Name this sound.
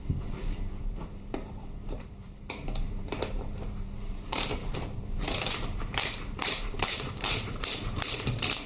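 ratchet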